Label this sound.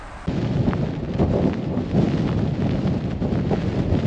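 wind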